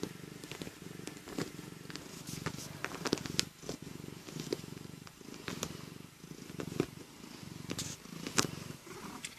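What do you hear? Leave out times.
A domestic cat purring steadily while it treads and paws at a pillow and duvet.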